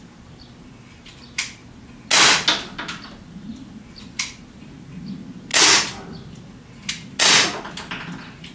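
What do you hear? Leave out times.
Umarex Glock 19 CO2 BB pistol, non-blowback, being fired shot by shot.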